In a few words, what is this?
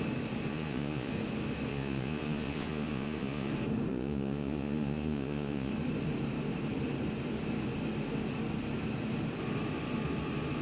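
orbital sander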